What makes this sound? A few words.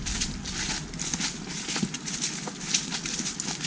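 footsteps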